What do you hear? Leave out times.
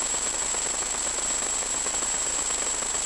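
Steady hiss with a constant high-pitched whine, unchanging throughout: static on the audio channel of a 1.2 GHz FPV video link.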